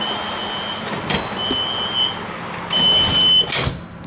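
DUEWAG B80D light-rail car standing with a steady low hum while its door-closing warning sounds three long high beeps, then the doors shut with a loud bang near the end.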